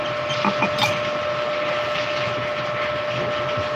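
A steady electrical-sounding hum under faint room noise, with three or four short clicks and knocks about a second in from the phone being handled and moved.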